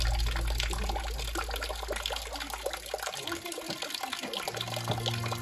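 Water falling into a small stone water jar, a steady trickle and splatter with many small splashes.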